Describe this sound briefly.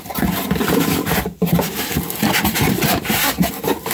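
Cardboard shipping box being opened by hand: the flaps rub and scrape against each other, with irregular soft knocks and crinkles as the cardboard is handled.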